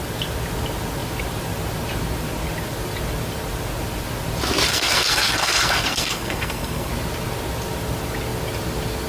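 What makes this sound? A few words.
ink bottle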